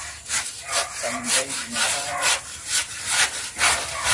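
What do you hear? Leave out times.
Handsaw cutting through a wooden board in quick, even back-and-forth strokes.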